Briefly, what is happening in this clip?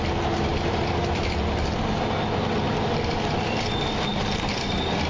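Scania L94UB Wright Solar bus heard from inside the saloon: its diesel engine and drivetrain running with a steady loud rumble as the bus drives.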